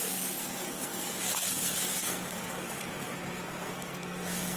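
Steady rush of flowing river water close to the microphone, over a low steady hum, with one short knock about one and a half seconds in.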